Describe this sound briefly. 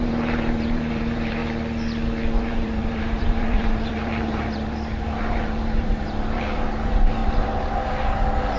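A train's engine running with a steady drone.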